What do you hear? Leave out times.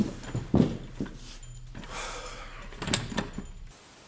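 Thuds and the rattle of a metal wheelchair as a man is kicked out of it, mixed with a man's wordless yelling.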